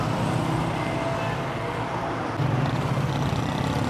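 Street traffic: a steady low hum of passing cars and motorcycles, which grows louder about two-thirds of the way through as a vehicle comes closer.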